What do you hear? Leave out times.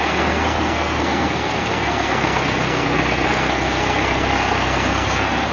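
Heavy vehicle engine running steadily, its low hum shifting in pitch now and then.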